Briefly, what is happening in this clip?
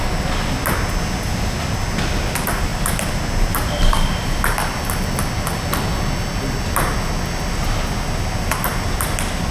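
Table tennis rally: the ping-pong ball clicking off rubber paddles and bouncing on the table in quick, irregular exchanges, over a steady low hum.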